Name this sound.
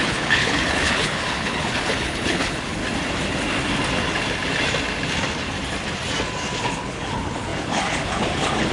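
steam train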